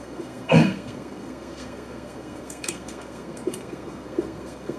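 Marker pen writing on a whiteboard: faint scratches and small taps of the strokes, with a few short high squeaks near the middle. About a second in comes one short, louder throat sound from the writer.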